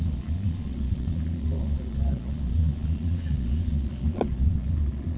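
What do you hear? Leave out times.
Steady high-pitched trill of crickets or other insects over a low rumble.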